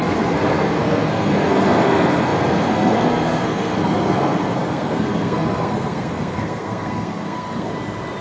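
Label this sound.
train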